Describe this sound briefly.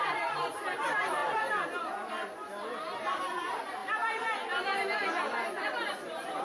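Crowd of many people talking over one another in a packed room, a continuous babble of overlapping voices.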